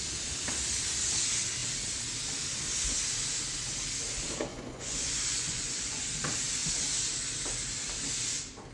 Sound effects > Objects / House appliances
MACHAppl-Samsung Galaxy Smartphone, MCU Wagner SteamCleaner, Cleaning Floor Nicholas Judy TDC
A Wagner SteamCleaner cleaning the floor.